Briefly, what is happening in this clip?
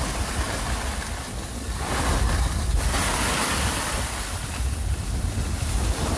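Skis sliding and scraping over snow in repeated swells, with wind buffeting the microphone as a low rumble.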